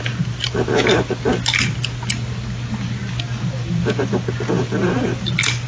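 Hand pop rivet tool being squeezed on a seat-belt buckle: a run of faint clicks and crunches, with one sharp click near the end.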